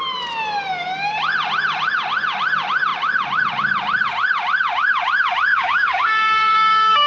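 Fire engine's siren sounding as the truck approaches and drives past. A slow wail falls in pitch. It switches about a second in to a fast yelp of about three to four sweeps a second. Near the end it changes to steady alternating notes that step in pitch about once a second.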